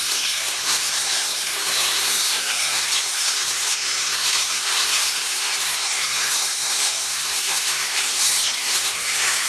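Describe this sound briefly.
Angle grinder with a sanding drum attachment running steadily while its abrasive sleeve sands the wooden base of a vase: a continuous hiss of motor and abrasive on wood.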